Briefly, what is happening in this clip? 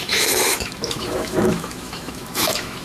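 Close-up wet chewing and mouth sounds of people eating curry instant noodles, a steady run of small wet clicks with several louder wet mouth noises.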